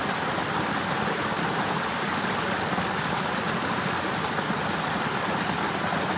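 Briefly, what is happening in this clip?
Water of an icy, partly frozen river running steadily: a constant, even rush with no breaks or changes.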